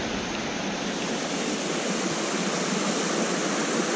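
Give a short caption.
Small mountain creek rushing over rocky cascades: a steady, even hiss of white water.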